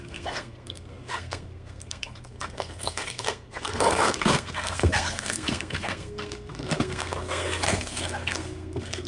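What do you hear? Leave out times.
Packing tape being cut with a blade and peeled off a cardboard box: irregular crinkling, tearing and scraping with sharp snaps and clicks.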